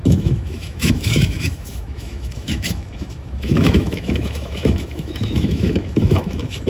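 Wood fire in a stone fire pit crackling, with irregular sharp pops.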